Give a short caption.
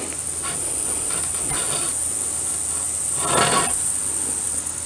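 Steady, high-pitched chorus of insects, with a few light knocks and shuffles as timber is handled.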